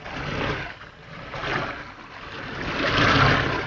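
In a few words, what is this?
water lapping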